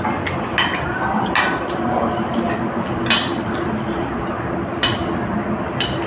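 Metal spoon and fork clinking and scraping against a ceramic plate while mixing noodles: about five sharp clinks, the loudest about three seconds in.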